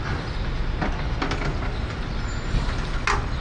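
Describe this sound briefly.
Steady low rumble of background traffic and stall noise, with a few short clinks as a metal serving spoon works in a large aluminium biryani handi.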